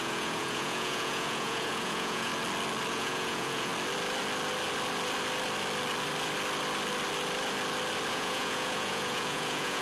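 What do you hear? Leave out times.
Radio-controlled Tamiya Wild Willy 2 truck driving on a paved path, heard from onboard: a steady motor-and-gear whine over tyre and road noise.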